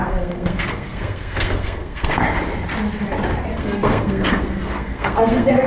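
Footsteps knocking and scuffing on a rock floor at an irregular walking pace, with people's voices talking underneath.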